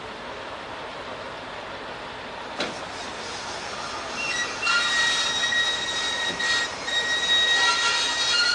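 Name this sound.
metal squeal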